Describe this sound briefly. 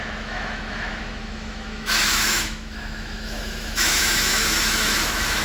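Steam locomotive 3801, a streamlined NSW C38 class Pacific, standing and letting off steam.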